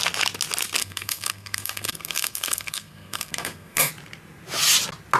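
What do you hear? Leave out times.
Dry hamster food and treats rustling and crunching as they are handled and scooped with a spoon, mixed with sharp clicks and taps of plastic containers. It is a close, busy patter of many small clicks over a rustling hiss.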